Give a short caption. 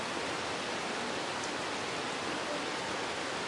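Steady rain falling in a forest: an even, unbroken hiss, with a few faint separate drop ticks.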